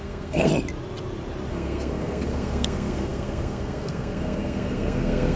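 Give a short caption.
A motor vehicle passing on the street.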